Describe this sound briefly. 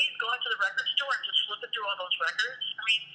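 Only speech: people talking over a telephone line, the voices thin and narrow-sounding.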